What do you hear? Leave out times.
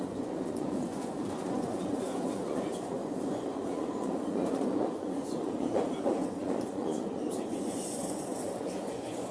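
London Underground Circle Line train pulling out of a station and picking up speed, heard from inside the carriage.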